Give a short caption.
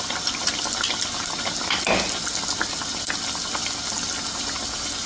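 Dough pieces frying in shallow hot oil in a pan: a faint, steady sizzle scattered with small crackling pops.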